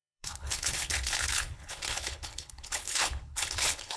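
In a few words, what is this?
foil wrapper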